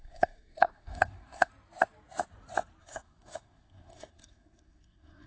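Kitchen knife slicing shallots on a round wooden chopping board: about a dozen even chops, roughly two and a half a second, the last ones fainter, stopping about four seconds in.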